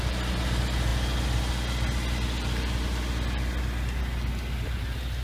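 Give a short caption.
Heavy vehicle idling: a steady low hum with a rumble underneath.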